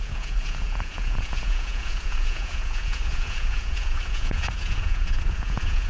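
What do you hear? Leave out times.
Jeep Wrangler crawling along a rough, muddy woodland trail: a steady low engine and drivetrain rumble, heard through a camera mounted outside the vehicle.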